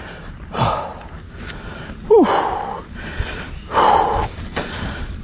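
A mountain biker breathing hard while pedalling, a heavy exhale about every second or so, the loudest one about halfway through with a short falling voiced note.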